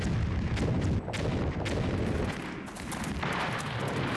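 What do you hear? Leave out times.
Battle soundscape of gunfire and artillery: many sharp shots over a continuous low rumble of booms.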